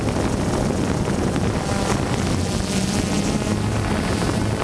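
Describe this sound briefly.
Multirotor camera drone's electric motors and propellers giving a steady hum, heard through the onboard microphone with wind noise.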